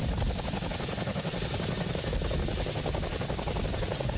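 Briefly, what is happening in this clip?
Boeing CH-47 Chinook tandem-rotor helicopter running, a fast low beat of rotor blades with a thin steady high whine over it.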